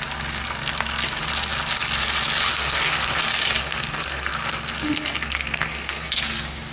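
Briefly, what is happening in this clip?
Prawn crackers deep-frying in hot oil as they puff up.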